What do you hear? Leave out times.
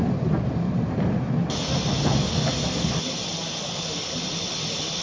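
Steam locomotives at work. First, a Class 7F 2-8-0 rolls slowly by with a low rumble.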